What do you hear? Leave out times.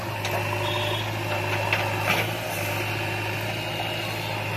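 Diesel engine of a JCB 3DX backhoe loader running hard as the machine struggles to drive out of deep mud, its pitch stepping up and down several times.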